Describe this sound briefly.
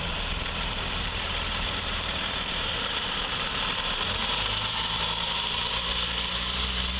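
Caterpillar C7 inline-six diesel engine of a Blue Bird school bus running as the bus drives off across a lot and comes back, its pitch shifting up and down in steps.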